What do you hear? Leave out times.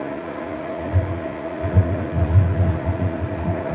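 A steady electrical hum with a few constant tones, under irregular soft thumps of typing on a computer keyboard.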